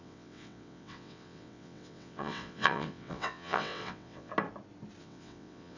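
Light clicks, taps and rustles as pieces of gözleme flatbread are picked off a wooden cutting board and laid on a white ceramic serving plate. Most of them come between about two and four and a half seconds in, over a faint steady hum.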